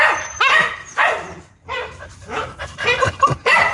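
Dogs yelping and whining in a string of short, excited calls with sliding pitch, the sound of dogs greeting their owner.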